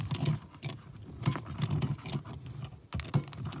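Metal ratchet-strap buckle being worked to tighten the strap, giving a series of irregular sharp clicks and clacks.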